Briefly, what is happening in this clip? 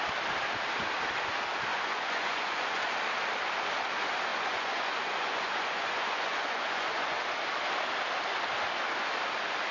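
A dense mass of magur catfish thrashing and splashing at the surface of a crowded pond as they feed: a loud, steady hiss of churning water.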